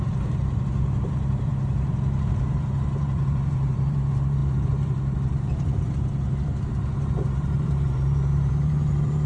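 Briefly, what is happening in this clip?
Truck engine running steadily while driving on a gravel road, heard from inside the cab.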